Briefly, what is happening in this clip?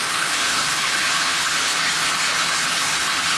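Large sawmill band saw headrig cutting through a monkeypod (rain tree) log as the carriage feeds it past the blade: a loud, steady mechanical whir of saw and machinery.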